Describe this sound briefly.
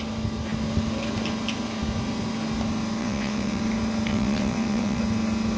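A steady low hum.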